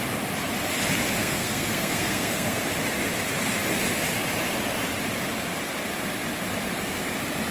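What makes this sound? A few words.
ocean waves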